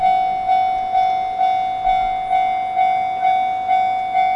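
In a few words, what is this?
train crossing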